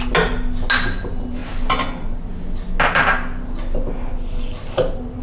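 A steel slotted spoon clinking and scraping against a kadhai and a bowl as mawa is scraped into roasted semolina: about six separate sharp clinks and scrapes at uneven intervals.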